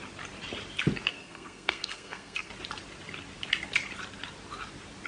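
Close-miked chewing and eating mouth sounds: irregular small clicks and bites, one louder about a second in.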